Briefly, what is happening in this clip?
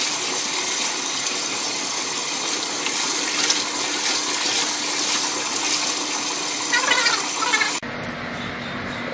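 Water running and splashing steadily as laundry is washed by hand in a plastic tub.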